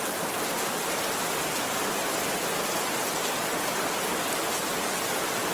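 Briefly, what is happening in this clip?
Heavy rain falling steadily, a dense, even hiss of drops that does not let up.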